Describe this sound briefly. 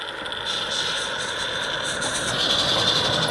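Roundhouse Karen gas-fired live-steam garden-railway locomotive getting under way with the snow plough, its wheels rattling and clicking over the track and the sound growing louder as it picks up speed.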